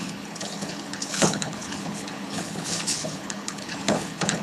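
Soft, scattered clicks and small wet splashes as cheese curd is scooped from warm whey with a plastic slotted skimmer and by hand and pressed into a cheesecloth-lined form, the clearest about one and a half seconds in, over a faint steady hum.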